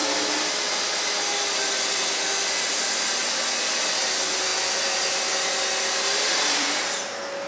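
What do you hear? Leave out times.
Festool plunge-cut track saw on its guide rail cutting through a panel, with its dust extractor running.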